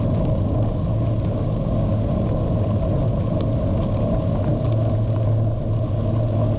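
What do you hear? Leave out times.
Steady rumble of wind and tyre noise on the microphone of a camera carried on a moving bicycle.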